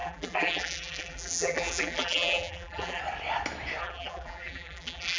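A man speaking in a loud, hushed whisper, in short phrases broken by pauses.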